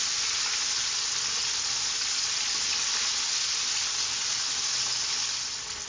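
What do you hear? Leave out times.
Cornflour-dusted dory fish pieces deep-frying in sunflower oil in a wok.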